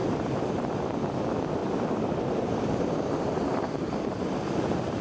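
Wind buffeting the microphone in a steady rumble, mixed with the sea washing over a rocky shore ledge.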